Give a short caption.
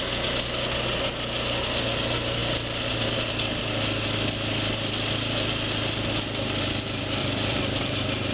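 Single-cylinder four-stroke ATV engine running steadily at an even speed.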